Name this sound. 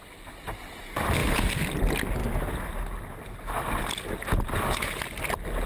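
whitewater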